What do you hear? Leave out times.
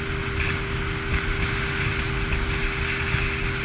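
Small motorboat under way at low speed: a steady engine hum under an even rush of wind and water noise.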